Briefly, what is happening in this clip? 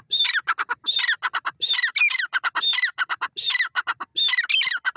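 Grey francolin (teetar) calling.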